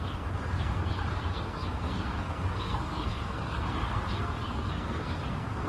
Grugapark, Virchowstr. 167 a, Essen, Deutschland - essen, gruga park, bird free fly areal
Im Gruga Park in der Vogelfreiflug Anlage. Die Klänge der Vogelstimmen und das Plätschern einer kleinen Fontäne im Vogelteich. Ein Flugzeug überquert die Anlage.
Inside the Gruga Park in an areal where birds are caged but are enabled to fly around. The sound of the bird voices and the water sounds of a small fountain inside the small bird lake. A plane is crossing the sky.
Projekt - Stadtklang//: Hörorte - topographic field recordings and social ambiences